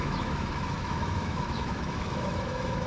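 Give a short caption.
Coin-operated water refill station dispensing water into a jug: a steady rush of running water, with a steady high tone from the machine.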